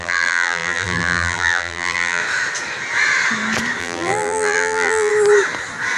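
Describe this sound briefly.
A large flock of crows cawing continuously, many harsh calls overlapping one another.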